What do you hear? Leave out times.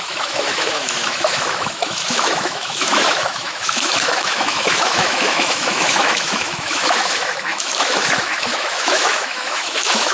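Small lake waves lapping and splashing at the shore in an irregular, continuous wash.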